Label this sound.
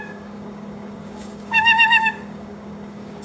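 parrot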